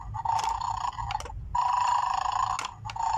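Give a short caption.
Mad Dog bulldog toy's speaker playing its looped snoring sound while it guards its bones.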